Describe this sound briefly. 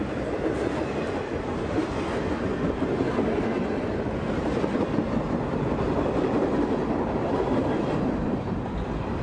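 Mixed freight train rolling past, its wheels clattering steadily over the rail joints.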